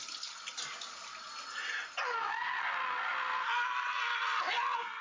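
Tap water running and splashing into a sink as a man washes his face. About two seconds in, a man's long, loud scream breaks in and is held for about three seconds.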